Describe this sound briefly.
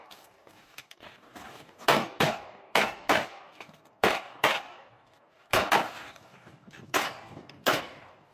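A shot timer's short start beep.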